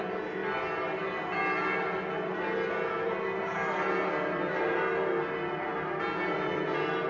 Poschiavo, Schweiz - Festtagsglocken mal zwei
Festtagsglocken mal zwei die sich konkurrenzieren auf der Piazza zwischen der Feier und dem Beginn des Nationalfeiertages